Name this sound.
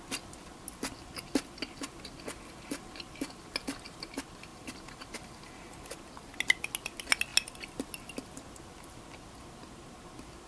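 chopsticks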